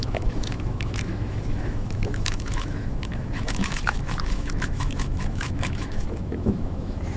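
Water splashing and lapping against the side of a fishing boat over a steady low rumble. Many small clicks and taps are scattered through it, thickest in the middle.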